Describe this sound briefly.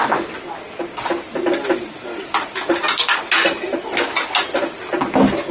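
Small screwdriver working the screws of a hard plastic toy vehicle, with scattered clicks, scrapes and plastic knocks as the toy is handled.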